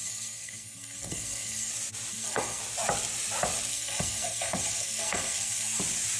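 Turkey breakfast sausage sizzling as it browns in a frying pan, stirred with a utensil that knocks against the pan about twice a second for a few seconds midway.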